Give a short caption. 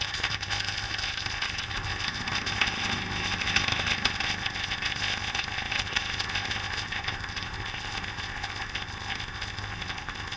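Motor scooter engine running at road speed.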